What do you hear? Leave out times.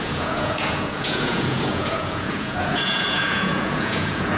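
Hands handling optical fibre and a plastic splice protection sleeve: a few soft clicks and rustles.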